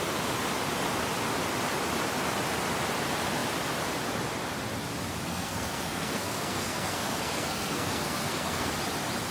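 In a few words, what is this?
stream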